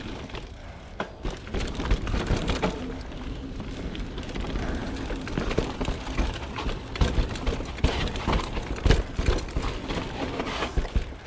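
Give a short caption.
Mountain bike running down a dirt trail: steady wind rush and buffeting on the action-camera microphone, tyre and trail noise, and frequent sharp knocks and rattles as the bike goes over bumps.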